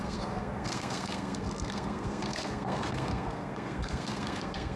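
Plastic sheet rustling and crinkling in several short rustles as it is handled and laid over a laptop screen panel, over a steady low hum.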